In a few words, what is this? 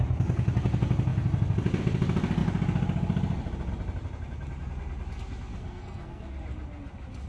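boat engine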